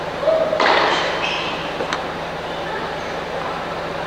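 A tennis ball thudding once on the indoor hard court, echoing in the hall, with a fainter tap about a second later.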